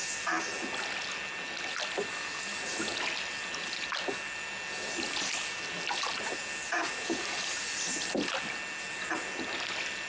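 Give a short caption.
Wooden rowboat being rowed on calm river water: irregular splashes and knocks of the oars, a few much louder than the rest, over a steady faint hiss.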